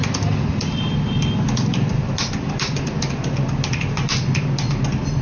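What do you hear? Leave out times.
Fast typing on the ASUS Vivobook S14 OLED laptop's keyboard.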